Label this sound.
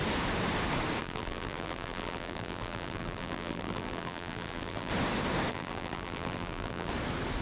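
ocean waves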